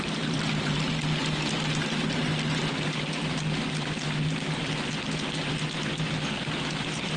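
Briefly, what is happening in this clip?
Model coal train, led by a pair of model EMD F3 locomotives, rolling past on the layout's track: a dense patter of small wheel clicks and rolling rattle over a steady low hum.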